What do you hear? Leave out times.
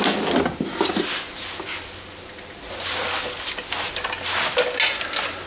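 Handling noise.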